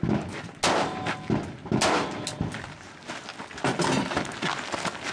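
Two gunshots about a second apart, the second followed by a short metallic ring from a hit steel target. After that come scuffing, shuffling steps and light clicks of moving gear.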